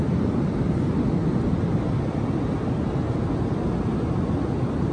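Airliner cabin noise: the loud, steady, deep rush of jet engines and airflow heard from a window seat.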